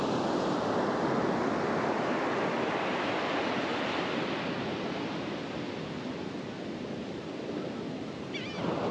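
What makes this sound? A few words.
ocean waves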